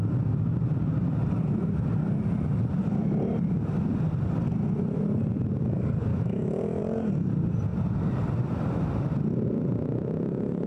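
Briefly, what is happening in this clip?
Motorcycle engine running at low speed in slow, crowded traffic, a steady low rumble mixed with the engines of surrounding motorcycles and scooters.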